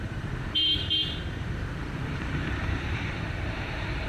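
Two quick toots of a motorcycle horn about a second in, over the steady engine and wind noise of a motorcycle riding along.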